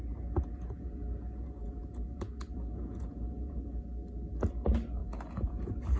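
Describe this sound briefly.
Irregular small clicks, taps and scratches of a thin repair tool against iPhone 6s parts as the phone is taken apart for a screen replacement, over a steady low hum.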